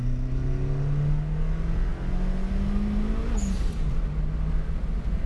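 Turbocharged 16-valve engine in a VW Polo G40 accelerating hard, heard from inside the cabin. The engine note rises steadily for almost four seconds, then drops at a gear change with a short hiss from the turbo's blow-off valve, and it pulls on in the next gear.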